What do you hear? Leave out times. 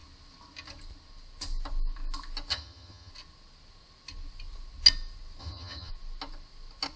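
Ratchet wrench clicking in short, irregular strokes on a bolt of a car's front lower control arm.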